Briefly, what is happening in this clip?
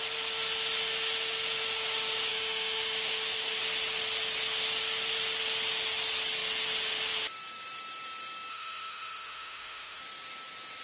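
Handheld wood router milling a hole to size in birch plywood, with a shop vacuum drawing the chips away through the pilot hole: a steady whine over a hiss.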